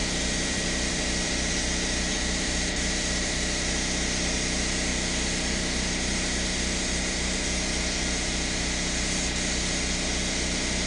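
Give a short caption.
Air compressor running steadily with a fast, even pulse.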